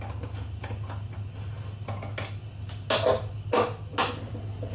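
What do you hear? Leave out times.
Small metal parts clinking and rattling as they are picked through and handled by hand.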